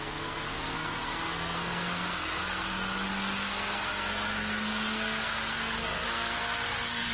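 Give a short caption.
Stock Volkswagen Mk4 GLI 1.8T 20-valve turbocharged four-cylinder making a full-throttle pull on a chassis dynamometer.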